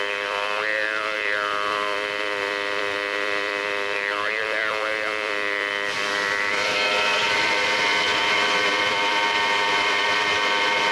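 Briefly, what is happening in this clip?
Spiricom Mark IV tone mixture: a loud, steady drone of many held tones. A buzzing, robotic voice formed out of the drone drawls "William" several times, the tones bending with each call.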